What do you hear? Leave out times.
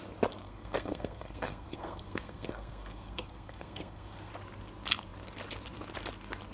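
Close-miked chewing of a mouthful of sushi roll: irregular crunches and small wet mouth clicks.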